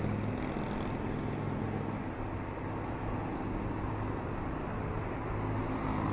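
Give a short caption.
Motorcycle engine running steadily under way, with a steady low hum and a rush of noise over it.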